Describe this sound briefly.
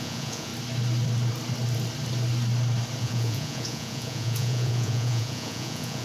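Whirlpool top-loading washing machine in its spin cycle, the drum spinning a heavy load of bed blankets with a steady motor hum.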